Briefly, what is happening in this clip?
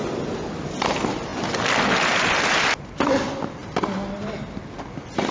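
Tennis balls struck with racquets in a rally.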